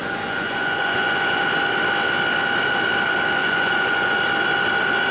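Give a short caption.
Twin turbine engines of a CH-47J Chinook helicopter running after landing: a steady, high turbine whine of several fixed pitches over a rushing noise.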